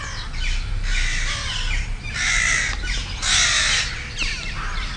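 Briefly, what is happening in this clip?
Crows cawing repeatedly among other birds calling.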